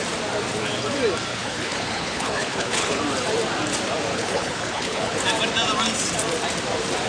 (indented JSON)
{
  "title": "barcelona, la rambla",
  "date": "2010-04-29 10:10:00",
  "description": "street life on the famous ramblas on a friday morning in spring - dense street traffic and shopping pedestrinas\ninternational city scapes - topographic field recording and social ambiences",
  "latitude": "41.38",
  "longitude": "2.17",
  "altitude": "23",
  "timezone": "Europe/Berlin"
}